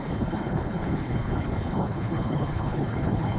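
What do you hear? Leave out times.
Steady rushing hum of the parked Boeing 777-200's cabin air-conditioning, growing slowly louder.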